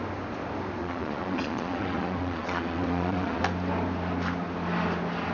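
Low, steady aircraft engine drone that grows louder partway through, with a few faint clicks.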